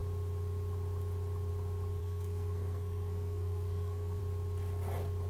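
A steady low hum, with a few brief rustles of clothing about five seconds in as a zip hoodie is handled.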